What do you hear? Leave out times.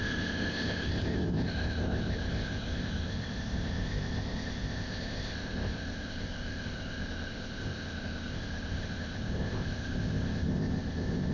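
Triumph Tiger XC adventure motorcycle's three-cylinder engine running at steady revs on a dirt track, over a low rumble.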